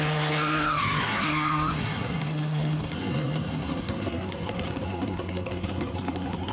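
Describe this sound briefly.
Car engine running with a steady drone.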